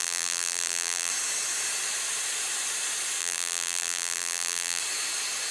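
Hair dryer blowing hot air in a steady rushing hiss, with a faint high whine from its fan, warming a phone's back glass to soften the adhesive.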